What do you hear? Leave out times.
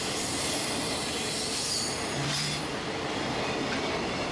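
Container flat wagons of a freight train rolling past steadily, steel wheels running on the rails with faint high ringing tones above the rumble.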